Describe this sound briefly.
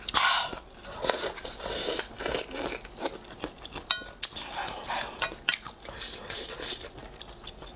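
Close-up eating sounds of rice noodle soup: chewing and slurping noodles and broth, with repeated small clicks and scrapes of chopsticks and a plastic spoon against a metal bowl.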